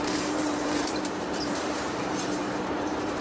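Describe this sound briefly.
Heavy-duty face lathe running: a steady hum over an even machining noise, with a few sharp clicks.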